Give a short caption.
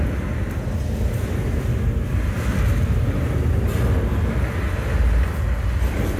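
Staged earthquake special effects: a loud, continuous deep rumble with dense noise on top.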